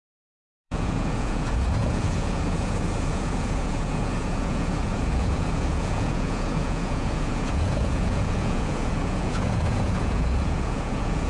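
Strong wind blowing across the microphone: a loud, steady rush of noise with deep rumbling gusts every two to three seconds, starting abruptly about half a second in.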